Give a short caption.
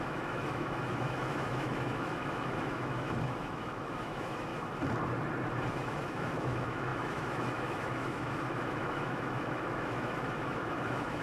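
Steady road and engine noise of a car driving at highway speed, heard from inside the cabin, with a low hum.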